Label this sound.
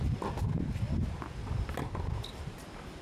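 tennis racket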